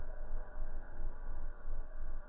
Jasonys, Lithuania, inner sounds of viaduct
contact microphones on metalic constructions of abandoned viaduct